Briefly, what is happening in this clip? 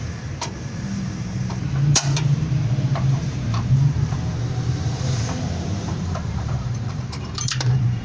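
Metal hand tools, a T-handle socket wrench and steel rods, clicking and clinking against a car's front bumper bracket as its bolts are worked loose.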